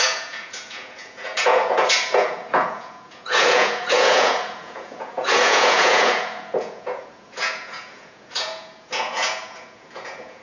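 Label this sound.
cordless drill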